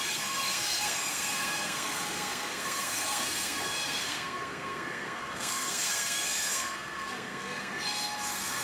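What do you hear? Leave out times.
Wood-room log-handling machinery: a large circular log saw and steel log conveyors running, with a steady high whine and irregular, recurring metallic screeching surges as logs move through.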